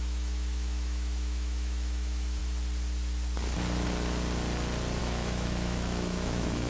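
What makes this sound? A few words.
VCR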